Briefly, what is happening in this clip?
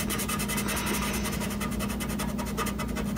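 Black felt-tip marker scratching rapidly back and forth on paper, in stretches with short pauses between them.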